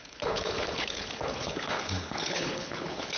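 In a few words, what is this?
voices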